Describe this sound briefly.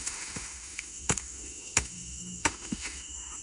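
Forest insects buzzing steadily in the background, with scattered sharp snaps, knocks and rustles of someone moving and working among dry sticks and leaf litter.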